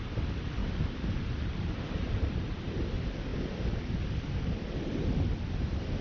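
Strong wind buffeting the microphone in a steady low rumble, with the rush of breaking surf behind it.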